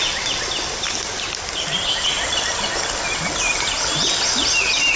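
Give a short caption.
Birds singing outdoors.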